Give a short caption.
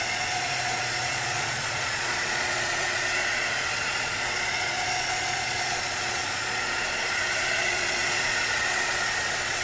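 Handheld electric heat wand running steadily: a constant fan whir with a thin high whine, held over wet acrylic paint to heat it and bring up cells.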